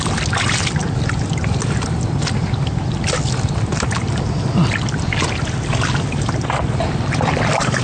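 Hands squelching and sloshing through wet mud and shallow water, with scattered short wet clicks and crackles over a steady low rumble; the sharpest clicks come about four seconds in and near the end.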